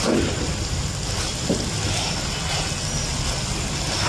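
Chicken jalfrezi sizzling low in a nonstick pan as it is stirred with a silicone spatula, with a couple of short scraping strokes.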